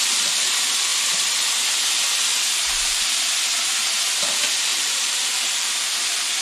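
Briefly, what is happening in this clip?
Chunks of marinated beef sizzling in hot oil in a frying pan: a steady, even frying hiss, with a few faint knocks.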